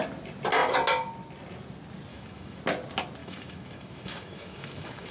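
A few short metallic clicks and knocks, two near the start and two more about three seconds in, as a small petrol engine is handled before a start attempt; the engine is not running.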